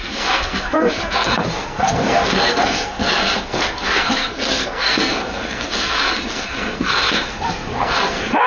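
A young shepherd dog in protection training biting and tugging at a helper's padded bite jacket: scuffling and rustling of the padding mixed with the dog's growls and indistinct voices, with a sharp crack right at the start.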